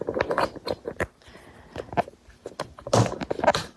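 Handling noise of a smartphone being fitted and adjusted in its clip mount: a scatter of small clicks, taps and scrapes, the loudest two about three seconds in.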